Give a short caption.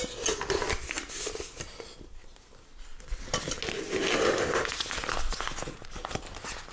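Plastic piping bag rustling and crinkling as it is handled, fitted with a metal piping tip and folded open over a glass, with many small clicks and knocks.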